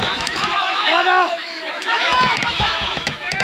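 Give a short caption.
Footballers calling and shouting to each other during play on an open pitch, with a few sharp knocks.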